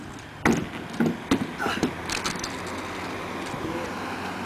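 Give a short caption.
Kick scooter rolling over pavement.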